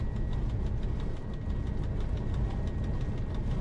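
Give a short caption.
TEM2 diesel locomotive's six-cylinder PD1M engine running steadily under the cab.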